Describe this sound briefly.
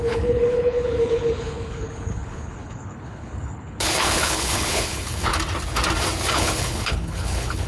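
Aluminium Little Giant ladder clanking and sliding as it is handled on a pickup bed.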